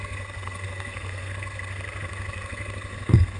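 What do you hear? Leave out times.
ATV engine idling steadily, a low even hum.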